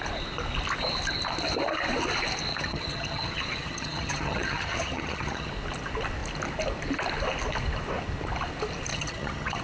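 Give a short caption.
Kayak paddle strokes: the blade dips and splashes in calm water, with drips and small splashes at irregular intervals.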